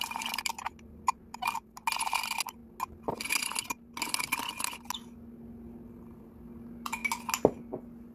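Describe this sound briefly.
Metal teaspoon beating instant coffee and sugar against the inside of a ceramic mug.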